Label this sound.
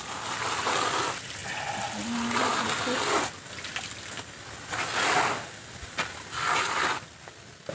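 trowel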